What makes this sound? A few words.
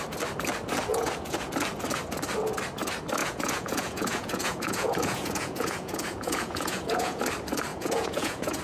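spray bottle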